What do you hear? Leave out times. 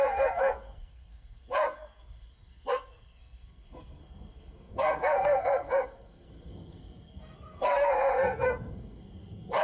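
Dog barking in bouts: quick runs of several barks at a time.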